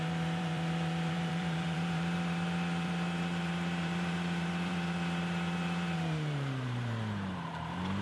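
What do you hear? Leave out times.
Ford Fiesta's four-cylinder engine running flat out in gear, spinning the bare front brake disc with the wheel off.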